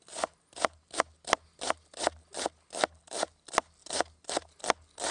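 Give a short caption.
Chef's knife chopping an onion on a plastic cutting board.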